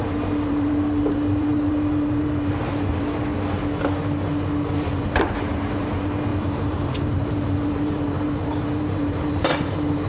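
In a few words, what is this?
bone saw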